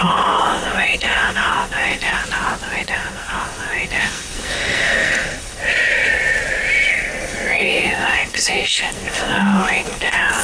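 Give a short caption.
Soft, breathy whispering close to the microphone, too faint to make out words, with small clicks scattered through it.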